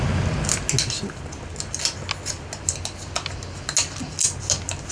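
Self-adhesive aluminium foil tape crinkling in irregular sharp crackles and clicks as fingers press and mould it around a small wooden lure body, with the loudest crackles near the end.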